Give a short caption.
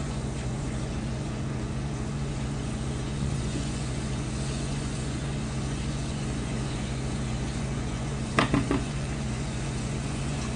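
Steady low electrical hum.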